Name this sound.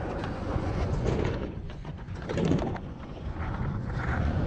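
skateboard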